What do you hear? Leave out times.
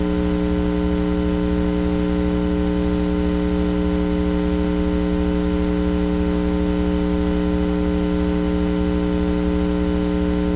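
Steady electrical hum: a low buzz that holds at the same pitch and level, with no other sound.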